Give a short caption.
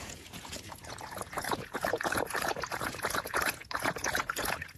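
A dog lapping water from a plastic bowl.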